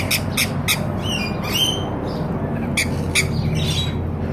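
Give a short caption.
Rainbow lorikeets screeching: many short, shrill squawks in quick succession, some sliding upward in pitch.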